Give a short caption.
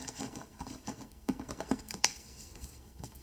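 Light, irregular tapping and clicking on unboxed items, given as ASMR trigger sounds.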